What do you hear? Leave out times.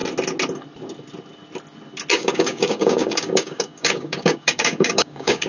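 Irregular clicks, taps and rustling from hands handling computer parts in a steel PC case as the motherboard, cables and a 3.5-inch hard drive are fitted.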